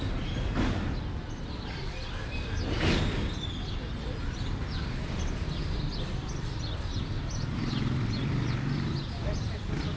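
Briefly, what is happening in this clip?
Outdoor street ambience on a walk: a steady low rumble throughout.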